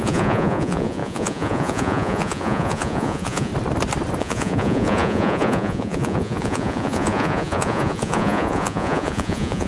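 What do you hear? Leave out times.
Event horse's hoofbeats galloping on turf across a cross-country course, a fast, unbroken run of strides, heard from the rider's helmet-camera microphone.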